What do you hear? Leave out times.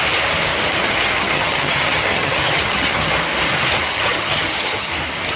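Model trains running past on the layout's track.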